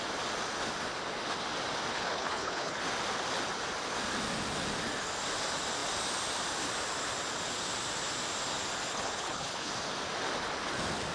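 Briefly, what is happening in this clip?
Air rushing past a radio-controlled glider as it glides with its motor off.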